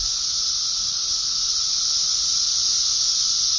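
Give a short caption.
A steady, high-pitched chorus of insects.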